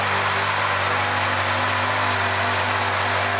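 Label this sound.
motorcycle engine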